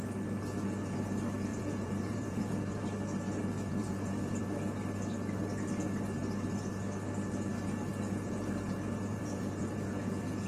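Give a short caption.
Reef aquarium's pumps and circulating water running steadily: a constant low hum with water trickling and sloshing over it.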